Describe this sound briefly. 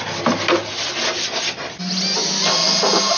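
A run of quickly cut woodworking tool sounds: a cordless drill running and boring or driving screws into OSB board, its motor whining up and down in pitch, with squeaks and rubbing between cuts.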